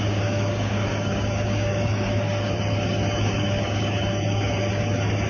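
Helicopter in flight heard from inside the cabin: a loud, steady low drone from the rotor and engines, with a steady whine above it.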